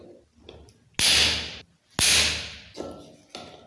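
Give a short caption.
Hammer tapping steel pins through a stack of metal plates held in a bench vise, setting the pins flush, in short bursts of quick metallic strikes.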